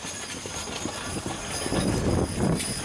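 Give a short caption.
Hoofbeats of a hitch of draft horses pulling a wagon close past on a dirt track, fading as the team moves away.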